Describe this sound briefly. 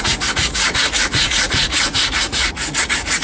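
Hand sanding the edges of a 2.4 mm Kydex sheath with folded blue sandpaper: a quick, steady back-and-forth scratchy rubbing of abrasive on hard plastic.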